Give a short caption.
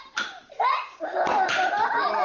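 Children laughing and squealing.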